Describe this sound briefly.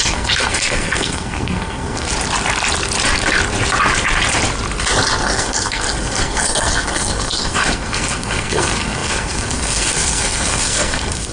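Wet clay being worked by hand.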